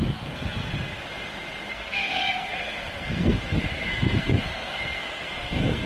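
Brief high-pitched whistle from an approaching ET2 electric train, about one and a half seconds in. Wind buffets the microphone at the start and in a few gusts later.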